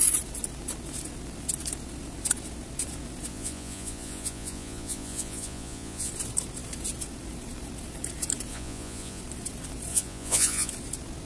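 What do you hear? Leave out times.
Steady low rumble of background noise.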